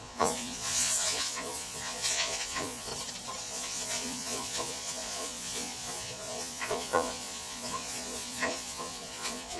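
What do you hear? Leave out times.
Ginger, garlic and onion sizzling in hot oil in a nonstick wok.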